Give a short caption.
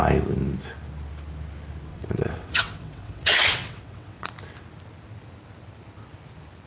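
Tape being pulled and torn from its roll in short rips.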